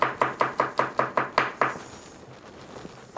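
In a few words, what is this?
knife chopping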